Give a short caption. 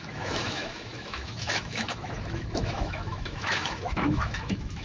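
Sea water lapping and splashing against the hull and bamboo outriggers of a small outrigger boat, with scattered short knocks and clicks throughout.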